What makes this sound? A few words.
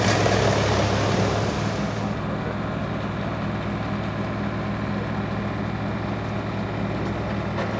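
wood chipper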